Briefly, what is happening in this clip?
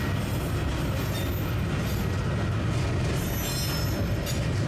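Freight train wagons rolling past at steady speed: a continuous low rumble of wheels on rail, with bursts of high-pitched wheel squeal several times along the train.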